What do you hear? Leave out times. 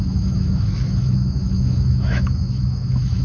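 A husky panting close by.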